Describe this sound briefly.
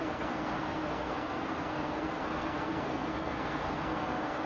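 Steady, loud drone of ship's deck machinery, an even roar with a constant low hum that does not change.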